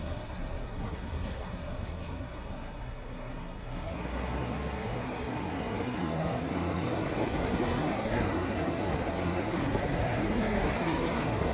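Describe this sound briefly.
Marshall-bodied Dennis Dart single-deck bus's diesel engine heard on board, pulling away.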